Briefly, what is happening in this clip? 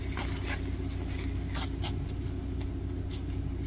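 Baseball trading cards being slid off a hand-held stack one by one: faint, scattered soft clicks and rustles over a low steady room hum.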